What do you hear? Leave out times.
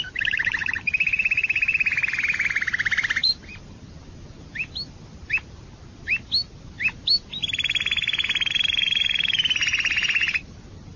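Domestic canary singing.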